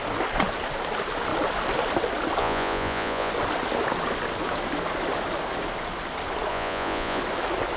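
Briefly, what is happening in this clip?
Fast-flowing floodwater of a swollen river rushing steadily around a person wading through it.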